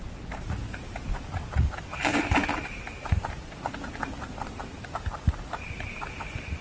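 A rabbit feeding from a ceramic bowl: faint, rapid, irregular small clicks of its mouth working at the bowl, with a brief louder rustle about two seconds in.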